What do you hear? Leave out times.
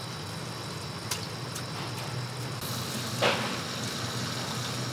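Kitchen work sounds: water flowing.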